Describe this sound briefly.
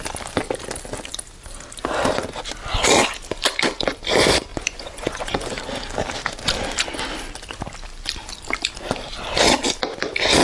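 Close-miked eating.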